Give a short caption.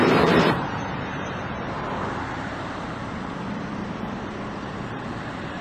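Road traffic noise.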